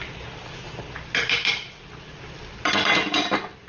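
A makeshift stirrer clinking against a cooking pot on the stove: a few sharp, ringing clinks about one and a half seconds in, then a quicker cluster about three seconds in, over a faint steady hiss.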